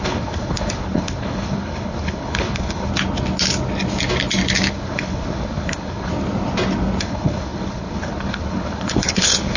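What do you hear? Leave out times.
Small metal parts of an Abu Garcia Ambassadeur 1500C baitcasting reel clicking and clinking as the reel is taken apart with a screwdriver and its side plates and pieces are handled and set down. Scattered single clicks, with a few louder clusters of clinks, over a faint steady hum.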